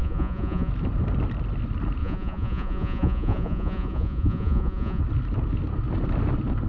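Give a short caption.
Loud, steady wind rush on the microphone of a camera riding along on a mountain bike at race speed, over the low rumble of the tyres on the track, with a few sharp knocks.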